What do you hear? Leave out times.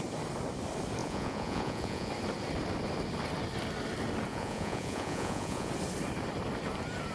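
Steady rushing noise of a bicycle ride in the rain: wind buffeting the microphone, mixed with passing traffic and tyres on a wet road.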